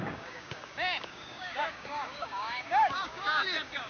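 Distant shouting voices during a youth soccer match: several short calls, about one a second.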